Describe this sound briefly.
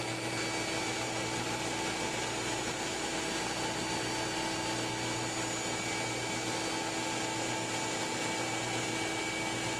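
A homemade high-speed cane profiling machine runs while cutting a piece of contrabassoon cane, with its dust-extraction hose drawing air. It makes a steady motor whine over a rasping cutting noise.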